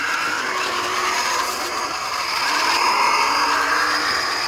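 Electric drive motor and gearbox of a NewBright 1:10 Grave Digger RC monster truck whining as it drives across wood mulch. The pitch rises and falls as the speed changes, and it is loudest about three seconds in.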